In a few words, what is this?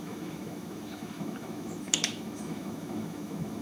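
clicking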